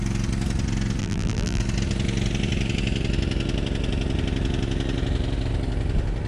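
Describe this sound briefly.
Steady low engine hum, with people talking in the background.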